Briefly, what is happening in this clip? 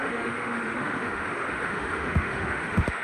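Shallow, fast river rushing over and around rocks, a steady rush of water.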